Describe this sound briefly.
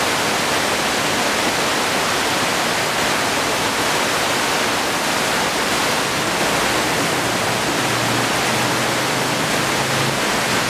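Heavy monsoon downpour: a steady, dense hiss of rain falling on tiled roofs and trees.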